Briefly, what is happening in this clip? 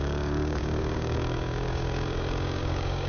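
Dirt Bug minibike's 212 cc Hemi single-cylinder engine, with an open pipe and the governor removed, running hard at speed.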